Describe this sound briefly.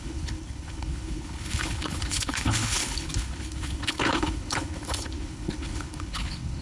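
Sharp knocks, about seven at irregular intervals, as a long digging pole is driven down into packed mud to dig a hole.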